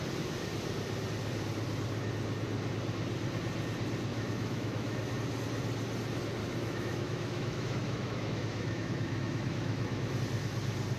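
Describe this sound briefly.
Train running: a steady loud rumble with a low hum throughout.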